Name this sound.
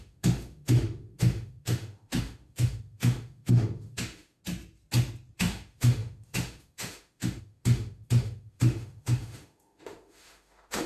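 pestle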